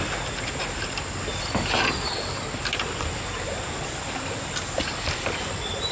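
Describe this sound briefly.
Steady high-pitched drone of insects, with scattered sharp clicks and knocks at irregular intervals.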